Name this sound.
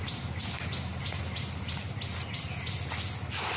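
cast net splash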